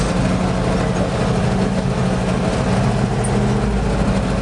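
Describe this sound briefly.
Soviet military all-terrain truck's engine running under load as it climbs a rough dirt track, heard from inside the cab, the engine sounding as if it has no proper exhaust. The engine note rises slightly.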